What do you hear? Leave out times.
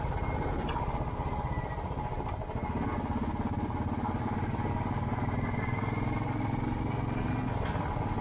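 Royal Enfield Classic 500's single-cylinder engine running steadily under way through a Hitchcock's aftermarket exhaust.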